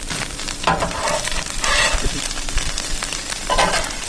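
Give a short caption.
Chorizo and bacon frying in a pan with a steady sizzle and crackle. A utensil scrapes and stirs in the pan a few times.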